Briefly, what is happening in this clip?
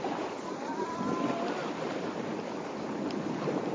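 Sea waves washing against the rocky shore, with wind, as a steady rushing surge.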